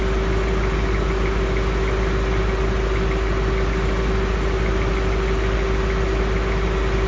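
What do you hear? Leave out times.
Parked Land Rover Discovery 2's engine idling steadily, heard from close under the front bumper, with a constant low rumble and an even hum.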